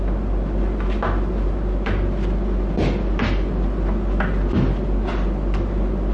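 A few light clicks and knocks, the loudest about two and a half and about four and a half seconds in, as a handlebar end cap is pressed into the end of a KOSO heated grip.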